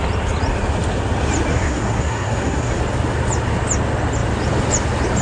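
Outdoor ambience: a steady low hum and hiss, with several short, high, falling bird chirps in the second half.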